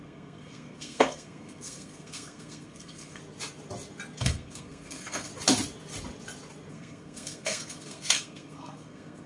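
Scattered light knocks and clinks of small hard objects being handled, the sharpest about half a second in, near the middle and near the end.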